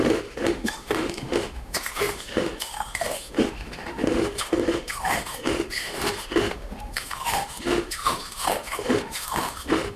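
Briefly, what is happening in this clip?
Hard crushed ice being bitten and chewed in a rapid run of crisp crunches, with ice chunks clinking in a plastic cup as a hand picks through them.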